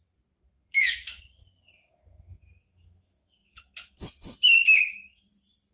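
Orange-headed thrush calling: a short chirp about half a second in, then near the end a quick run of sharp clicks followed by several high whistled notes that slide downward.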